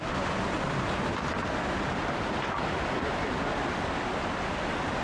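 White-water river rapids rushing steadily, an even wash of water noise.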